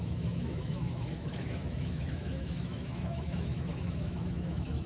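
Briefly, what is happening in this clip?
Steady rush of running water.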